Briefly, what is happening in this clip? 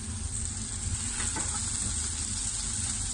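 Sliced red onions and chopped garlic sizzling in hot oil in a pot, with a steady hiss throughout. A spatula stirs them, and there are a few short clicks of it against the pan.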